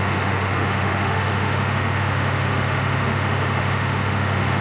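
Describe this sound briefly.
A fire engine's engine idling steadily with a constant low drone, kept running to drive its raised aerial ladder.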